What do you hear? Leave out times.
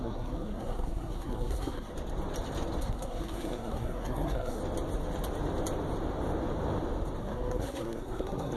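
Interior ride noise of a Prevost motor coach under way.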